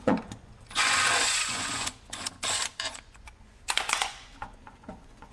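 Red cordless power tool with a socket spinning out the last oil pan bolts: one steady run of a little over a second about half a second in, and a shorter burst about three and a half seconds in, with light clicks and knocks of metal parts between.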